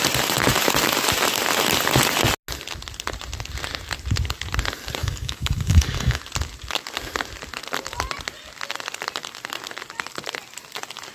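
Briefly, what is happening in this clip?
Rain falling, with many individual drops striking close by as sharp ticks over a steady hiss.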